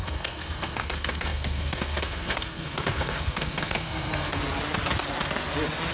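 Pyrotechnics mounted on a multirotor drone crackling, with many sharp, irregular pops, over the steady whine of the drone's motors.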